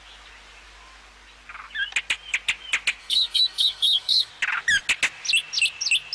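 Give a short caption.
A bird singing.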